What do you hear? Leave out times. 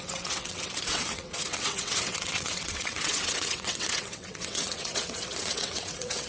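Clear plastic wrapping crinkling and rustling as it is handled around a drone charger.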